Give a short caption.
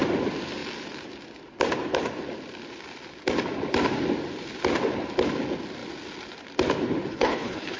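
Aerial fireworks bursting in a rapid string.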